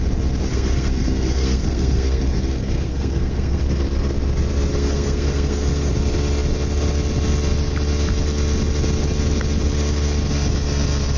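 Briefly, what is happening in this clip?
BMW F800R's parallel-twin engine running under way.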